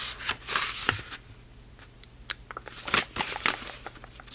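Paper pages of a paperback book handled and turned close to the microphone: short crisp rustles and small clicking crackles. The brightest rustles come at the start and about a second in, and a cluster of small clicks follows around three seconds in.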